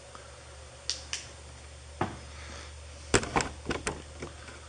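A scattered series of sharp, light clicks and knocks from handling, a cluster of them about two-thirds of the way in, over a steady low hum.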